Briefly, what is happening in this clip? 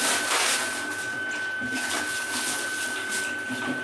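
Resin wash station running with water in its tank, a steady swishing of water over a constant thin high whine.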